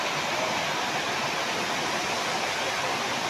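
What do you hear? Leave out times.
Steady, even rush of a waterfall, water pouring over rock.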